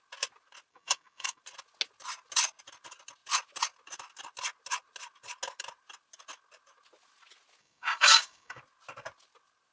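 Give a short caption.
Small metal T-nuts and aluminium parts of a desktop CNC router kit clicking and clinking as they are handled and fitted.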